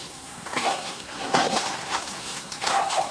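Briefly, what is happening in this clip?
Water buffalo splashing and sloshing in a shallow, muddy irrigation ditch as it is hauled out on a rope, in a run of irregular splashes.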